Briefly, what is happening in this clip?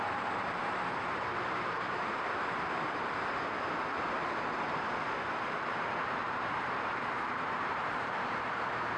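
Vintage single-ended streetcar being swung round on a powered turntable: a steady mechanical hum over a constant noisy rumble.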